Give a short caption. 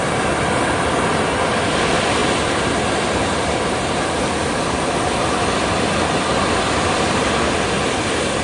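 Ocean surf breaking offshore and washing up a flat sandy beach.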